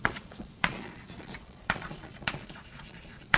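Chalk writing on a blackboard: faint scratching strokes punctuated by sharp taps of the chalk against the board, two taps close together near the end.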